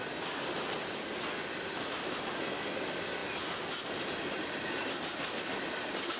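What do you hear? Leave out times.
Freight cars of a Union Pacific manifest train rolling past close by: a loud, steady rumble and rattle of steel wheels on rail, with repeated clicks over the rail joints.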